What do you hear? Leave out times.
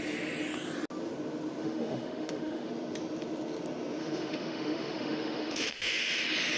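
Several short spurts of hissing from the welding torch, typical of shielding gas being released, over a steady machine hum.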